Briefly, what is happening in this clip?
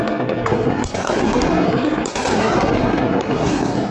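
Fireworks and firecrackers going off all at once: a dense, continuous barrage of overlapping bangs and crackling.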